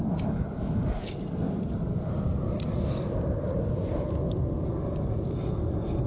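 Steady wind rumbling and buffeting on the microphone, with a few sharp clicks scattered through it.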